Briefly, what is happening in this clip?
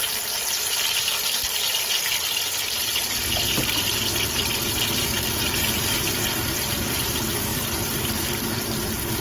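Onion, tomato and green-chilli paste sizzling hard as it hits hot mustard oil in a wok and is stirred.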